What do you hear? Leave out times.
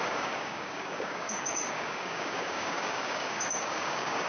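Ocean surf: a steady wash of waves.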